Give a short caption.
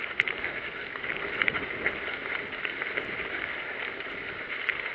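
Mountain bike rolling along a gravel and dirt trail: a steady hiss of tyres on loose gravel, with frequent small rattles and clicks from the bike.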